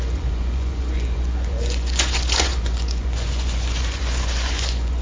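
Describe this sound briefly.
Foil wrappers of Panini Optic basketball card packs being torn open and crinkled.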